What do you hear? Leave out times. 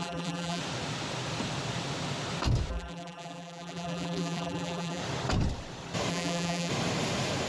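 Steady rushing of fast-flowing river water, broken by a few sharp knocks.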